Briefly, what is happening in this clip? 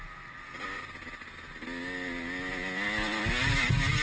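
Dirt bike engine heard from the rider's helmet camera, revving up and easing off over and over as it accelerates and slows along the track.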